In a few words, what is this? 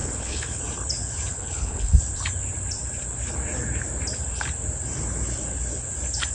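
outdoor ambience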